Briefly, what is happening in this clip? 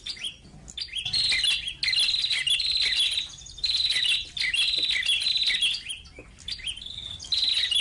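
Prenjak (tailorbird) calling loudly.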